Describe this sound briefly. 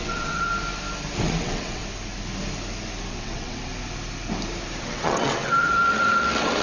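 2007 Chrysler Pacifica's 3.8-litre V6 idling steadily.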